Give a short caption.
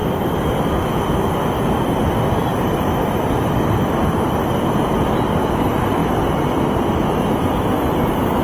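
Steady outdoor ambience: an even rushing noise with no distinct events, and faint steady high tones above it.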